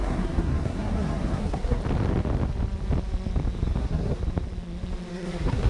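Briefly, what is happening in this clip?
3DR Solo quadcopter in flight heard from on board: the steady hum of its electric motors and propellers under heavy wind buffeting on the microphone, with the motor pitch shifting slightly as it manoeuvres.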